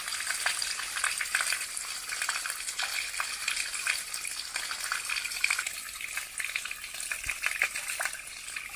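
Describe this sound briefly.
Dirty carpet-cleaning wastewater gushing from a dump hose and splashing onto concrete.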